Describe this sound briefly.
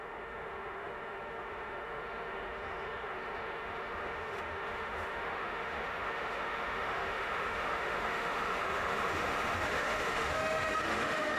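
A freight train approaching and passing close by.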